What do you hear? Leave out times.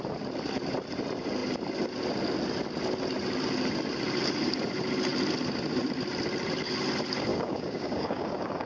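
A towing boat's motor running steadily, under the noise of wind and choppy water.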